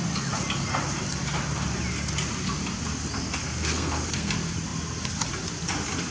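Dry fallen leaves crackling and rustling in scattered short clicks as monkeys move over them, over a steady low rumble.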